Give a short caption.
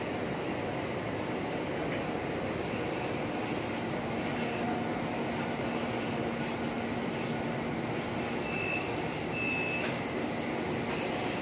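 Roll-to-roll film coating machine running, its film web travelling over the rollers: a steady mechanical noise with a faint low hum and a thin high whine.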